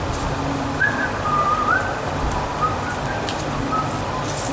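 A few faint whistled notes, some sliding up or down in pitch, over a low steady background hum.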